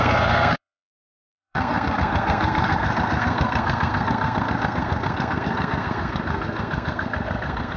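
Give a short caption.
Single-cylinder diesel engine of a Kubota two-wheel walking tractor running steadily under load as it drags a spring-tine levelling harrow through dry soil.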